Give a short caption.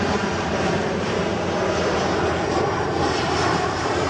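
Boeing 737-300 freighter on final approach, its two CFM56-3 turbofans running with a high fan whine that slides slowly down in pitch. The engine noise grows gradually louder as the jet comes nearer.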